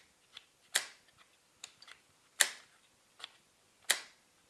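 HO-scale model railroad turnout controls being flipped and tapped, with the powered turnouts snapping over. Four sharp clicks come roughly a second or more apart, with fainter ticks between them.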